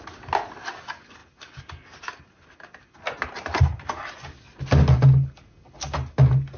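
Scattered knocks and rubbing as a small plastic 1/18-scale RC truck is handled, turned and set down on a workbench, with the loudest thuds a little after four and a half seconds in and another cluster near the end.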